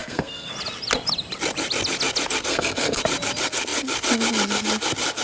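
Potatoes being cut into thin strips on a wooden cutting board: a fast, even run of strokes, about six a second.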